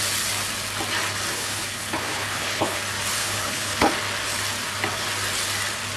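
Spice paste and coconut milk sizzling and bubbling in hot oil in a pan as a spatula stirs it, with a few light knocks of the spatula on the pan, the clearest about four seconds in. This is the masala being fried down (koshano) before the prawns go in.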